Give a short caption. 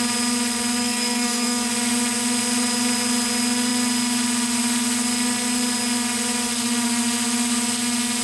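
Multirotor camera drone's motors and propellers whining steadily, the pitch wavering slightly as it manoeuvres.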